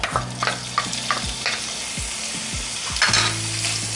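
Diced raw bacon sizzling in hot olive oil in a ceramic-coated frying pan, stirred with a wooden spoon, with scattered sharp ticks through the sizzle.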